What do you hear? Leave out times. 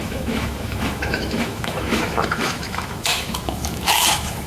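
A crunchy fried awama dough ball, coated in honey, being bitten and chewed close to the microphone. It gives a loud crunch at the first bite.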